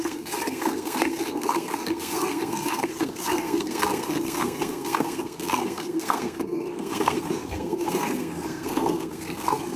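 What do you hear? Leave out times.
A cow being milked by hand: jets of milk squirting into a pail in a quick, steady rhythm of hissing squirts.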